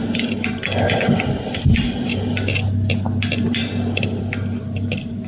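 Irregular light clicks and taps as FEU-85 photomultiplier tubes are turned by hand, their metal-and-glass bodies and base pins knocking against each other. A faint steady low hum runs underneath.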